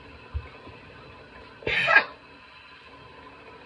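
A single short, sharp burst of breath from a person, about two seconds in, against quiet room tone.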